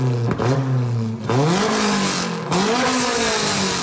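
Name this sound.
car engine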